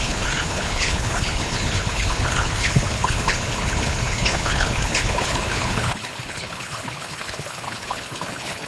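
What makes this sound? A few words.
toucan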